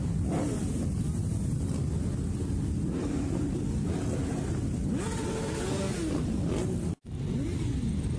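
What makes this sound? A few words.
motorcycle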